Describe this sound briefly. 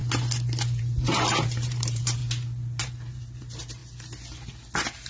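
Trading cards handled: soft clicks and brief swishes as the cards are flipped through and one is slid into a rigid plastic top loader and set down. A faint steady low hum runs underneath.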